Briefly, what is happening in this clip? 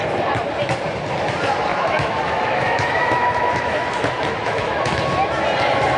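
Volleyballs being hit and bouncing on a hardwood court, in repeated sharp smacks, over the echoing hubbub of many voices in a large sports hall.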